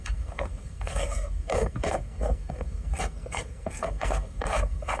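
Plastic lid being fitted and twisted back onto a body-cream tub: an irregular run of short clicks and scrapes.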